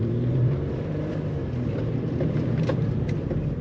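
Interior engine and road noise in a 2009 Pontiac G6 GXP on the move, its 3.6-litre V6 giving a steady low hum. The hum rises slightly, then drops back a little under a second in.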